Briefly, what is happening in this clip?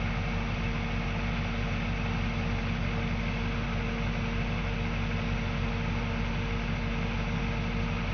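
Kubota DC105X combine harvester's diesel engine running steadily while it unloads rice grain through its auger into a truck: a constant drone with a steady whine over it.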